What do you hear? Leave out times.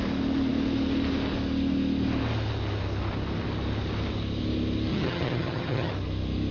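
ATV engine running as the quad is ridden along a rough road.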